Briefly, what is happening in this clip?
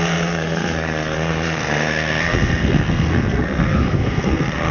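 Small motorcycles racing on a grass course, their engines buzzing and revving, the pitch rising and falling as the riders accelerate and ease off around the turns.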